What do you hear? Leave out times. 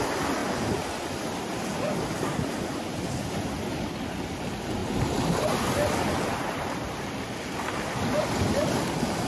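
Sea surf breaking around boulders and washing up over a pebble beach.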